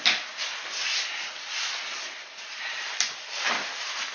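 Rustling and rubbing handling noises, with a sharp click about a quarter second in and another about three seconds in.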